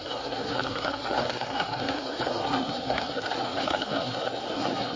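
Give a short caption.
Battery-powered Plarail toy train's small electric motor and gearbox whirring steadily as it runs along plastic track, with an occasional click.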